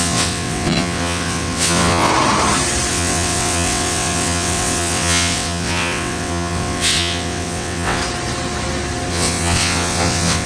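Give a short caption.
Industrial machine running through repeating cycles.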